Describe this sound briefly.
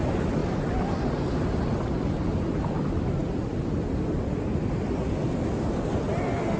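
Ocean surf breaking and washing up over a sandy beach in a continuous loud rush.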